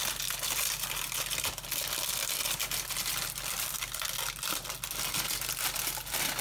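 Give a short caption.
A sleeve of crackers being crushed by hand.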